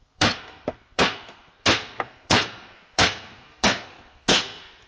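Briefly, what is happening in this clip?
Stainless Randall Model 28 knife chopping into a fairly seasoned wooden branch.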